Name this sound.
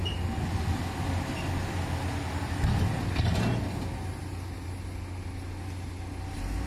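diesel engine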